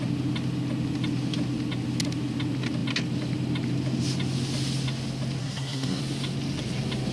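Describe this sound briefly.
Car engine running with a steady hum heard from inside the cabin, with the turn-signal indicator ticking evenly throughout.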